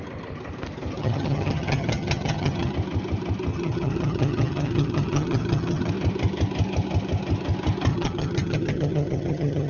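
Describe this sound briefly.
Tianli 30 hp single-cylinder diesel inboard engine of a wooden pompong boat running under way.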